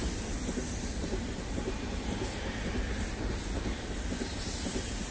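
TILO electric multiple-unit passenger train passing close by: a steady rush and rumble of wheels on rails, with faint scattered clicks.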